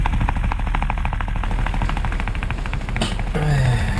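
Helicopter rotor chopping in a fast, even beat of about five or six pulses a second over a low rumble, stopping a little after three seconds in. A low tone that falls in pitch follows near the end.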